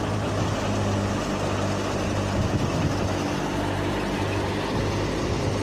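Super National wheat thresher running steadily while threshing wheat: a loud, even mechanical din with a constant low hum.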